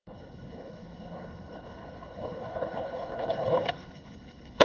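Skateboard wheels rolling on concrete, growing louder, then dropping off for about a second. A single sharp clack of the board near the end.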